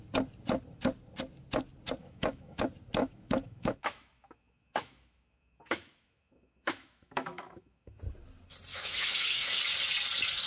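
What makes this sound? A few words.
knocking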